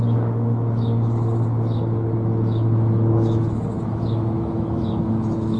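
Mushroom-shaped fire-brigade warning siren sounding a steady low tone with overtones during a siren test, fading slightly after its louder peak just before. A bird repeats short falling chirps about once a second over it.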